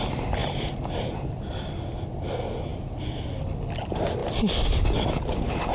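A man breathing hard in repeated heavy breaths while he struggles to shift his weight in an inflatable vinyl kayak. There are louder bumps and a short squeal about four and a half seconds in.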